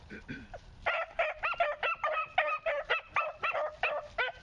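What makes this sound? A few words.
beagle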